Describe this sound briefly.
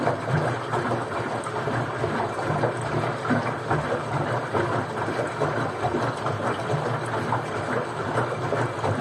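LG Direct Drive front-loading washing machine tumbling its empty drum during a hot-water cleaning cycle.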